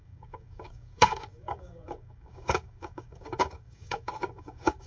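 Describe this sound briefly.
Hands handling the plastic casing of a Huawei 5G router: fingers rubbing and pressing on the shell, with irregular sharp clicks and taps.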